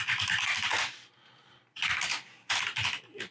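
Typing on a computer keyboard: quick runs of keystrokes, about four of them, with short pauses between.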